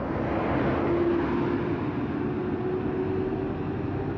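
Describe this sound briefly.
A Mercedes-Benz coach passing close by.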